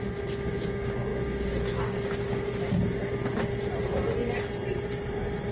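Electric potter's wheel running with a steady hum while it spins a clay bowl, with a single sharp knock about halfway through.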